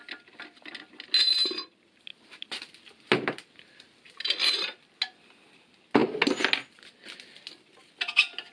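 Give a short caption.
Metal tools and parts clinking and knocking against an aluminium automatic transmission case as a spring compressor is taken off and the reverse clutch piston return spring is lifted out. There are scattered light clicks and several sharper knocks, some with a brief metallic ring.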